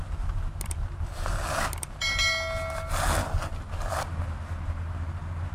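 Nylon tent fabric rustling and tent poles clicking as a dome tent is pitched, over a low steady rumble. About two seconds in, a brief ringing tone sounds for under a second.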